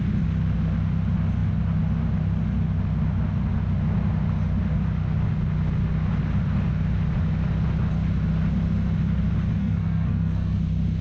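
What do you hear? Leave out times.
A vehicle engine running at a steady speed: a constant low drone under a steady hiss of wind or road noise, with no change in pitch.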